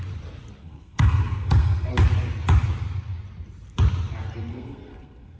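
A basketball bouncing on a hardwood gym floor, each bounce echoing in the hall. There is a single bounce, then a run of four dribbles about two a second, then one more bounce.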